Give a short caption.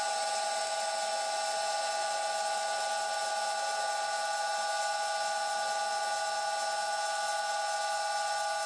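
Old Karger metal lathe running at a raised spindle speed with a steady whine while a facing cut is taken toward the centre of a metal bar.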